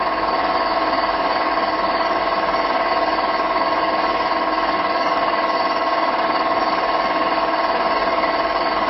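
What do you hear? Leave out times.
Steady buzzing hum made of several fixed tones, unchanging throughout, with nothing else over it.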